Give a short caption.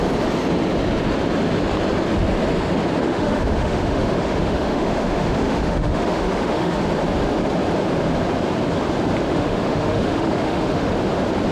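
A mountain river rushing steadily over boulders and through rapids, a constant wash of water, with some wind buffeting the microphone now and then.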